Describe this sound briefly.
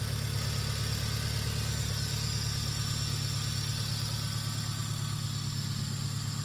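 Hyundai Genesis Coupe 2.0T's turbocharged four-cylinder engine idling steadily, with no revving.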